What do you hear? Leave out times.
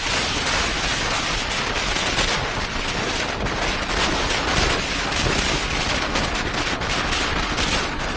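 Heavy wind rushing and buffeting over the microphone of a motorcycle riding at speed, with the engine running beneath it.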